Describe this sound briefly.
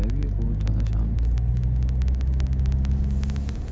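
Car engine and road noise heard from inside the cabin while driving.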